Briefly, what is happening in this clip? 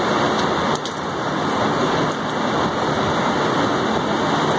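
Steady rain falling on a wet balcony table and railing, a dense even hiss.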